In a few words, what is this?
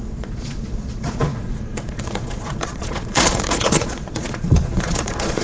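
plastic bag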